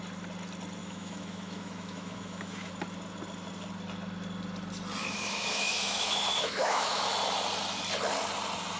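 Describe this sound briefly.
Stainless-steel colloid mill grinding machine running with a steady hum.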